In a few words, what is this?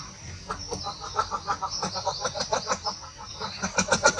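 animal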